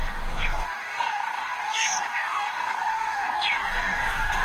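Shiny burrowing scorpion stridulating: a faint, steady rasping hiss, its warning to an intruder to keep away. A few short, falling chirps sound faintly over it.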